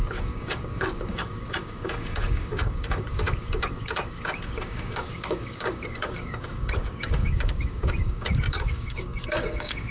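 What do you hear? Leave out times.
Irregular metal clicks and clinks of hardware being worked by hand on a tractor's three-point hitch lower link while the old stabilizers are taken off.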